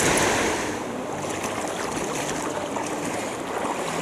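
Running water of a shallow rocky creek, louder for the first second and then quieter, with light splashing of legs wading through shallow water.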